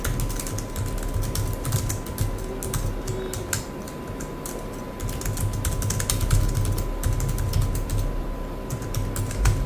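Typing on a computer keyboard, faint and close to the desk microphone: quick runs of keystrokes with a short pause about halfway through.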